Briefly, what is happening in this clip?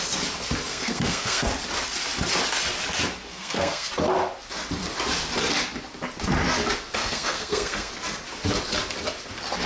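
Packaging handling: a plastic bag crinkling and rustling, with irregular scrapes, knocks and squeaks from the cardboard box and styrofoam packing as a boxed party speaker is worked out of its carton.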